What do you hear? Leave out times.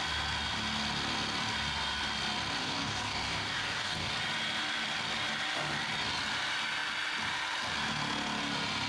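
Cordless battery chainsaw (Bauer, Harbor Freight) running and cutting into a boat's transom, with a steady high whine over the chain noise.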